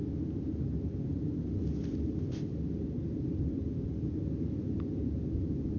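Steady low background hum, with two faint clicks about two seconds in and half a second apart.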